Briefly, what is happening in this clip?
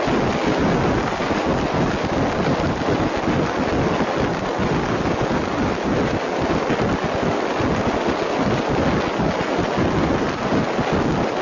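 Wind buffeting the microphone on a moving motorboat, with the boat's engine running underneath.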